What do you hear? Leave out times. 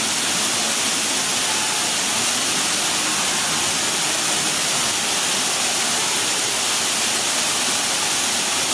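Steady, even rush of an artificial waterfall pouring into a pool.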